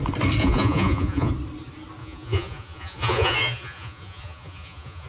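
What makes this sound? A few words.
dishes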